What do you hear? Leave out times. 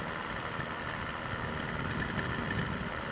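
Weight-shift microlight trike in flight: its engine and propeller running with a steady drone, mixed with wind rushing and buffeting over the microphone.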